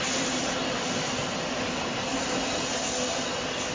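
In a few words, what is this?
subway train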